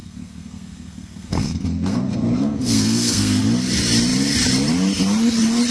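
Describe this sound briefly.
BMW E39 528i's inline-six exhaust, running through a Magnaflow glasspack resonator with the muffler deleted: a low idle rumble.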